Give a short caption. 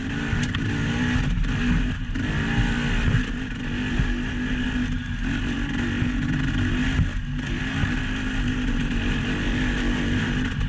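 A motor vehicle's engine running continuously at a fairly steady speed.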